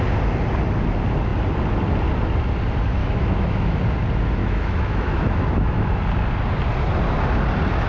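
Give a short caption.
Steady low rumble of riding a motorcycle through city traffic: engine, tyre and road noise mixed with wind on the microphone, unbroken and even throughout.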